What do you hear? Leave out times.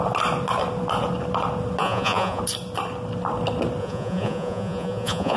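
Metal spoon clicking against a glass plate while pomegranate arils and their hard seeds are chewed and crunched.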